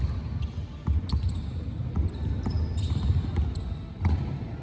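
A basketball dribbled on a hardwood gym floor: a series of irregular bounces as the player handles the ball and drives, with short high squeaks from basketball shoes on the floor.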